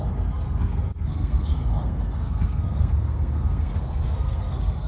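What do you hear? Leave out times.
Birds chirping and singing in many short, high notes over a steady low rumble of wind on the microphone.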